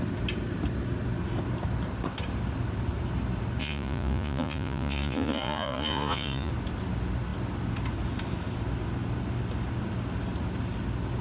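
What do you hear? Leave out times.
A steady low hum with scattered sharp metallic clicks and taps as a bolt on a socket is worked into a transmission bracket's bolt hole.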